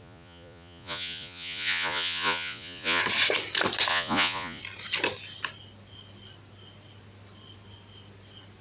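Folded paper instruction leaflet being opened out by hand, crinkling and rustling for about four and a half seconds, loudest in the middle, then stopping.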